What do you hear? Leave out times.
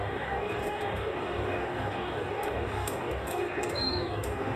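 Wooden spatula stirring and scraping thickening milk in a non-stick frying pan, with light taps against the pan, over the steady whir and hum of an induction cooktop.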